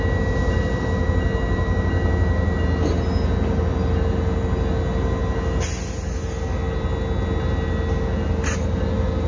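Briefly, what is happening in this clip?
GO Transit diesel locomotive standing at the platform with its engine running.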